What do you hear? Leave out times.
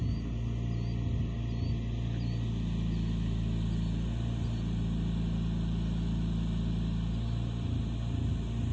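Steady low rumble.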